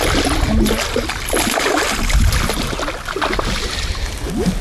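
Hooked bass thrashing and splashing at the surface beside the boat: a run of short, irregular splashes, busiest and loudest in the first two seconds and thinning out after.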